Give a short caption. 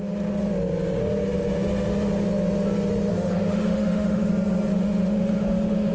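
Motors and propellers of a 5-inch FPV quadcopter, heard from its onboard camera.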